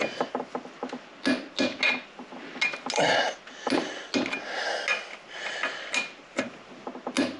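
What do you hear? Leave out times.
Ratchet of a click-type torque wrench clicking in short runs as the cylinder head bolts of a Yamaha G2 golf cart engine are tightened to torque.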